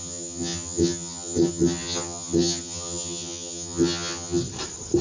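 Marker pen writing on a whiteboard: faint, short, irregular strokes and taps, about ten of them, as letters are drawn.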